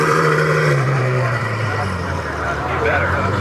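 Ferrari F12tdf's 6.3-litre V12 running at low speed as the car pulls away. Its note holds steady for about a second, then falls gradually in pitch.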